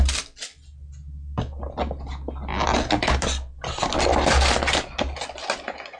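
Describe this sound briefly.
Cardboard of a Panini Prizm Draft Picks Choice trading-card box being opened by hand: the flap torn open and the pack slid out.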